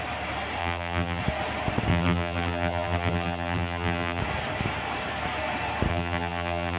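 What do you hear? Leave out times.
Sawmill saw running steadily and cutting through red meranti timber as the beam is fed along the roller table, with a steady whine over the noise of the cut.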